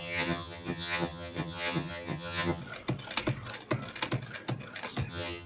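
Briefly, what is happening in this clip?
Sewing machine stitching slowly.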